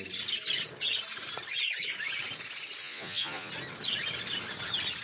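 A flock of caged lovebirds calling, with many shrill chirps and squeals overlapping without a break.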